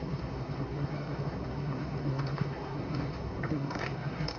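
Plastic cable tie being fastened around corrugated cable conduit: a sharp click just after the start, then a few short ratcheting rasps near the end, over a steady low hum.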